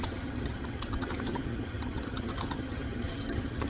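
Computer keyboard being typed on: irregular key clicks over a faint steady hum.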